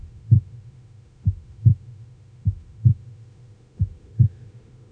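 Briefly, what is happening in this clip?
Mixtape intro: low double thumps like a heartbeat.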